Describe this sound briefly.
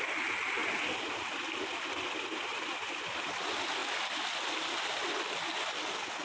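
Shallow, rocky mountain stream rushing steadily over stones.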